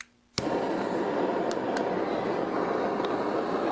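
Butane crème brûlée torch being lit: a faint click, then a sharp igniter click about half a second in as the flame catches, followed by the steady hiss of the burning flame.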